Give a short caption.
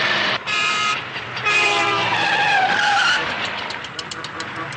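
Street traffic: vehicle engines and road noise.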